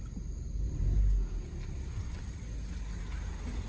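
Car running, heard from inside the cabin as it rolls up to a car wash kiosk: a steady low rumble that swells briefly about a second in.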